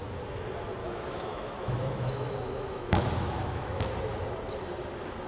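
A basketball bouncing a few times on a wooden gym floor, with long high sneaker squeaks on the floor about half a second in and again near the end.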